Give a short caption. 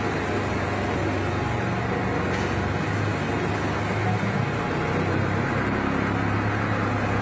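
Steady hum of heavy workshop machinery.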